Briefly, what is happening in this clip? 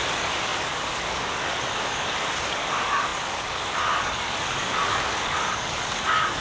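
Steady hissing ambient noise.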